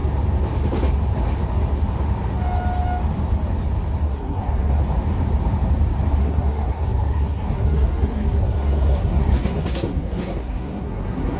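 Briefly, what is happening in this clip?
A train running along the tracks: a steady, loud rumble with scattered sharp clicks from the wheels and rail joints.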